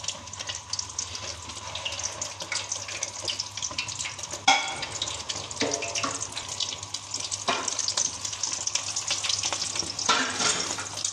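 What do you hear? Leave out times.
Egg-coated potato cheese balls deep-frying in hot oil in a wok: a steady crackling sizzle that gets gradually louder.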